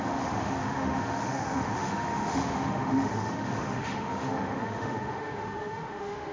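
Kawasaki–Kinki Sharyo C151 metro train running, heard from on board: a steady rumble of wheels on rail with a few steady motor tones, easing a little over the last couple of seconds.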